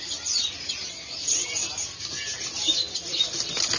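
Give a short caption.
Many caged songbirds chirping and twittering in short high calls.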